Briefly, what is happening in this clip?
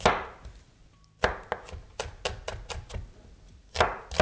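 Kitchen knife slicing onions on a wooden cutting board.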